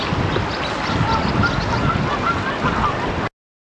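Geese honking several times over a steady rush of wind noise. All sound cuts off suddenly near the end.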